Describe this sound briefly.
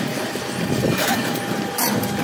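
Drum concrete mixer running steadily, with irregular knocks of the concrete mix tumbling in the turning drum.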